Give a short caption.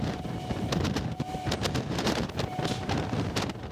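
Wind buffeting the microphone over the clatter and rumble of an electric multiple-unit train's wheels on the rails at about 100 km/h, with irregular knocks as it runs over rail joints and points.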